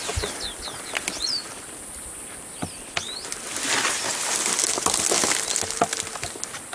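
Dry grass rustling and crackling against a hand-carried camera rig, with a cluster of sharp clicks and knocks about four and a half seconds in. Birds chirp briefly in the background over a steady high hiss.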